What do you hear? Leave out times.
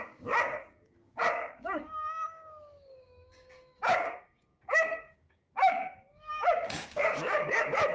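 German shepherd barking repeatedly at a cat, in sharp barks mostly two or three at a time. A thin, drawn-out whining tone sounds in several of the pauses between barks.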